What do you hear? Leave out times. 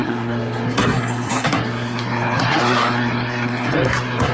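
Tipper truck's engine running steadily, with scattered knocks and clatters.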